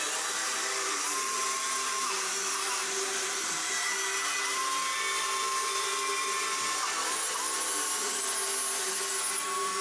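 Small electric motors and gearing of a radio-controlled Doepke toy dragline whining as it works its bucket and swings its boom. The whine changes pitch and steps on and off several times as different motions start and stop.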